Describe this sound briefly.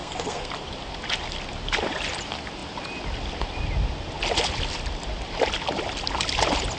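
A hooked trout splashing and thrashing at the water's surface as it is played in close to the bank.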